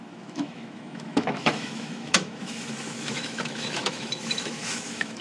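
A cat pawing at a refrigerator door and the food inside: a few sharp clicks and knocks, the loudest about one and a half to two and a half seconds in, over a steady low hum.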